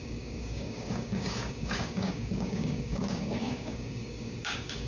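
Light plastic clicks and taps as a plastic jug's lid is taken off and handled, with one sharper click about three seconds in and another near the end.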